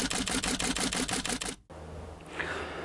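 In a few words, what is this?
camera shutter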